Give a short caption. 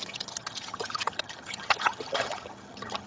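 Young long-haired dachshund wading into shallow water, a run of small, irregular splashes as it pushes through.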